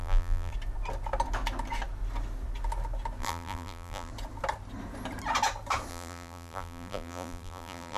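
Irregular small clicks, taps and rubbing from hands handling a rubber drive belt against the metal chassis and platter of a Sharp VZ-3000 record player while the belt is worked around the platter. There is a cluster of louder clicks about five and a half seconds in, over a low hum that fades out about halfway.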